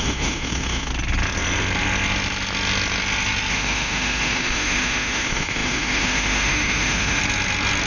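Handheld electric demolition hammer chipping steadily at rock and concrete, a fast continuous mechanical chatter.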